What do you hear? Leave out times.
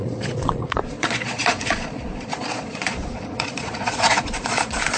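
A frozen meal's cardboard box handled and its plastic overwrap crinkled and torn off the tray by hand.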